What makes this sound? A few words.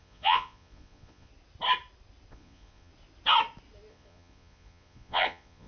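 dog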